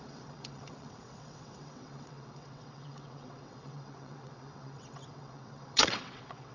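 A 70-pound Elite Archery Hunter compound bow shooting an arrow: one sharp snap of the string about five and a half seconds in, after a quiet draw.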